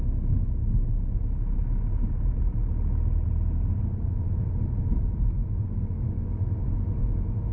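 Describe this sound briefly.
Car engine and road noise heard from inside the cabin while driving: a steady low rumble that does not change in level.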